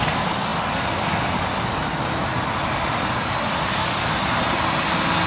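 Parrot Anafi quadcopter's propellers buzzing steadily as it hovers and flies low, getting a little louder near the end as it comes in close.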